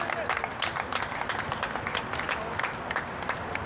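Spectators clapping for a goal just scored: separate sharp claps, several a second, thinning out near the end.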